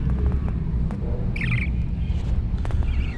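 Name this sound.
budgerigar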